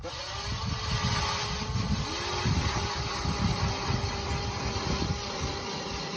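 Battery-powered electric ice auger running steadily, its spiral bit boring down into lake ice: a steady motor whine over the rough grinding of the bit cutting the ice.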